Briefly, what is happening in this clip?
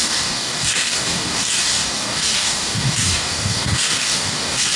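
Insect calling outdoors.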